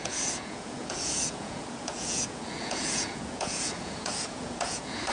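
Stylus tapping and sliding on the glass of an interactive touchscreen board as diagonal hatch lines are drawn: a faint tick with each stroke, about two a second, with light swishes of the tip between.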